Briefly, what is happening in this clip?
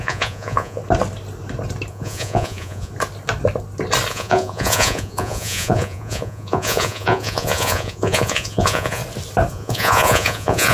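A wooden spoon stirring thick, sticky xalwa in a large metal pot as it cooks on medium heat, knocking and scraping against the pot's sides and bottom over and over at an uneven pace. A steady low hum runs underneath.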